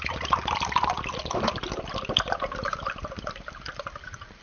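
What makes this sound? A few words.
pouring liquid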